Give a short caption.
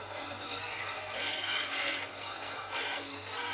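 Parkside PDOS 200 C2 bench grinder, with its 200 W induction motor, grinding a rusty piece of metal: a continuous grinding noise over the motor's steady low hum.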